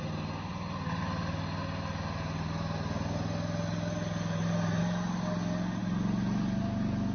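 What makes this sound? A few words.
small engine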